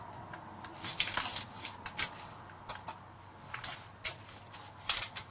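Pastry brush making short, irregular scratchy strokes as egg wash is brushed along a pastry-wrapped sausage roll.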